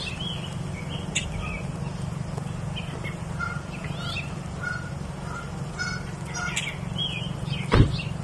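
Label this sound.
goose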